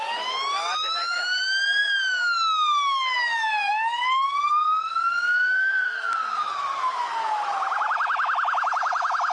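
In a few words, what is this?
siren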